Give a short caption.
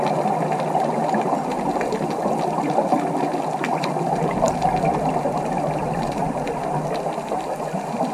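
Steady muffled rush of water heard underwater through a camera housing on a reef dive.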